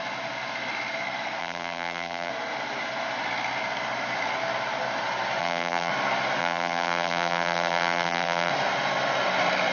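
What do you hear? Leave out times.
Kubota tractor's diesel engine running under load while its sugarcane grab loader carries and lifts a bundle of cane.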